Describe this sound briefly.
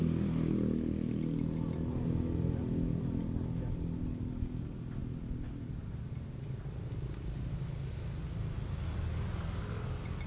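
Street traffic.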